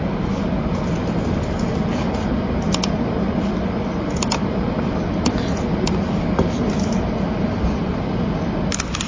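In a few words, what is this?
snack packet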